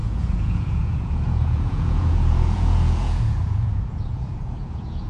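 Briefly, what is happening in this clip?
A vehicle passing.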